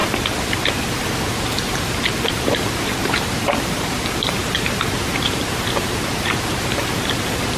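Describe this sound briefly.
Close-miked chewing of mochi ice cream coated in red bean porridge, with many small, irregular mouth clicks over a steady low hum.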